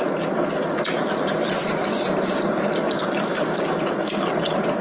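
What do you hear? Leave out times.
Hotpot broth simmering in an electric pot: a steady bubbling hiss with scattered small pops and clicks of eating.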